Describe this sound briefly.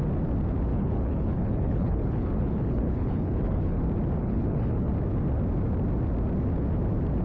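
Nitra 22 powerboat's V8 running at speed, heard under a steady, loud rush of wind buffeting the microphone.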